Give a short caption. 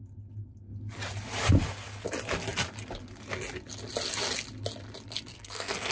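Plastic meat packaging crinkling and tearing as it is opened.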